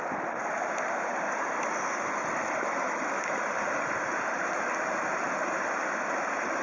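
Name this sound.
stream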